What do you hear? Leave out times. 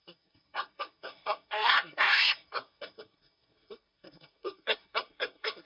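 Yellow baboon calls.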